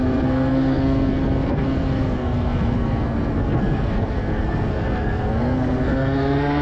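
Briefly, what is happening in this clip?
Aprilia SR 50 scooter's 50cc two-stroke engine through a LeoVince TT aftermarket exhaust, ridden under throttle. The engine holds a high, steady pitch.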